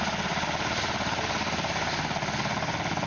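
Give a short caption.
UH-60 Black Hawk helicopter's twin turboshaft engines running on the ground, with a steady high-pitched turbine whine over a loud, even rush.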